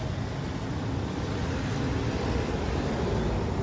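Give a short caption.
Steady low rumbling background noise with a thin, steady high tone above it and a few faint clicks.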